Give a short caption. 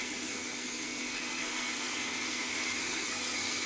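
Hot air rework station blowing steadily, a constant rush of air over a low hum.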